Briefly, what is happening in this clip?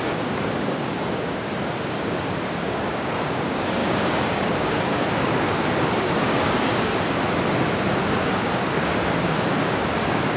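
Ocean surf.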